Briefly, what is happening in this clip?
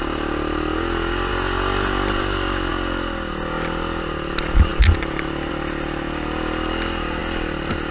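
Off-road motorcycle engine running, its pitch rising and falling as the throttle opens and closes on a dirt trail.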